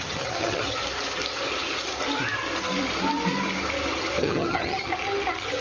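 Tap water pouring steadily into a water-filled aluminium basin, splashing as a baby macaque is held and rinsed under the stream.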